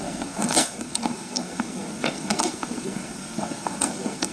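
Brass key clicking in an EVVA oval lock cylinder as it is pushed in, turned and drawn out: a handful of sharp, scattered metallic clicks, the loudest about half a second in.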